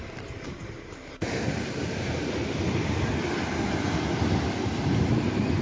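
Sea surf: small waves washing over sand, then, after a sudden jump in level about one and a half seconds in, larger waves breaking and churning in foam against a rocky shore.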